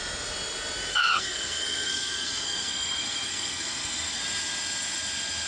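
Jet trainer's turbine engine whining steadily on the ground, a cluster of high steady tones. A short, loud, high-pitched squeak cuts in about half a second in.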